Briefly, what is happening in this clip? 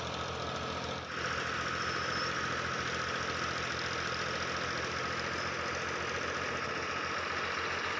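Engine-driven wheat thresher running steadily: a low engine rhythm under the whir of the threshing machine.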